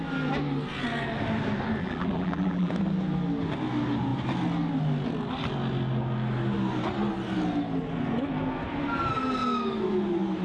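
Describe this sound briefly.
A stream of GT race cars running through a corner, several engines overlapping, each car's engine note falling in pitch as it goes by, one after another.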